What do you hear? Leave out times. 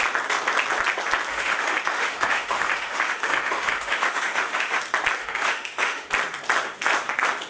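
An audience applauding in a hall.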